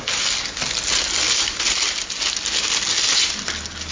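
Thin plastic packaging bag crinkling and rustling as a charger cable is pulled out of it and out of a cardboard box, an irregular crackle that stops shortly before the end.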